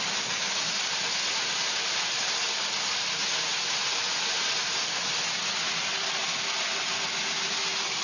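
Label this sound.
woodchip blower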